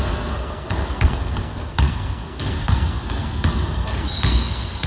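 Basketball bouncing repeatedly on an indoor court, sharp thuds a little under a second apart, with a brief high squeak about four seconds in.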